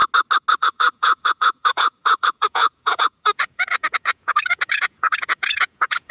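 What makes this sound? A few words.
partridge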